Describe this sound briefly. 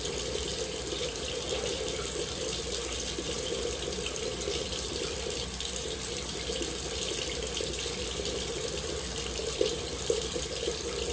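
Bathroom sink faucet running steadily, a constant hiss of water into the basin.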